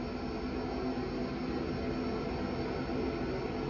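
Vacuum cleaner running steadily as its wand is drawn over a carpet: an even rush of suction with a low hum under it.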